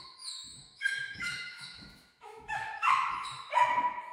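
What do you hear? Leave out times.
A dog yipping and whining in high-pitched cries, in several bouts with short pauses between.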